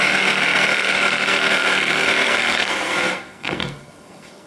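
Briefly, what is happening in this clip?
Makita 18V cordless jigsaw cutting a socket cutout in an MDF-backed splashback board. It runs in three long spells with short pauses between them.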